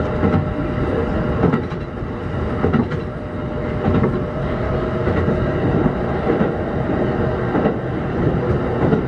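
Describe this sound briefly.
Kintetsu 1201 series electric train running between stations, with a continuous rumble and a steady whine.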